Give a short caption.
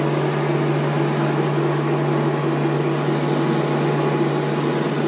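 Knelson-type gold centrifugal concentrator running, its drive and spinning bowl giving a steady low hum under an even rushing noise.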